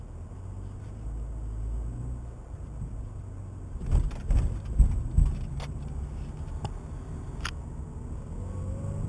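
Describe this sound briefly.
Subaru Impreza 1.6's flat-four engine and road noise heard from inside the cabin as the car pulls away and drives on, a steady low rumble.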